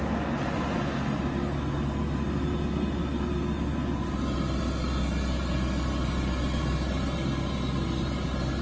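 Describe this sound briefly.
Diesel engine of a Komatsu PC88MR-6 zero-tail mini excavator running steadily while the machine slews round with its arm out.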